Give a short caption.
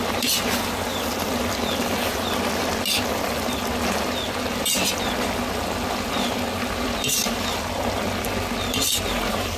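Metal spatula stirring jackfruit cooking in coconut milk in a wide metal wok.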